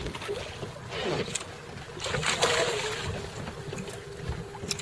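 Water splashing as a hooked tripletail thrashes at the surface beside the boat, in two rushes during the first three seconds, with a faint steady hum in the background from about halfway.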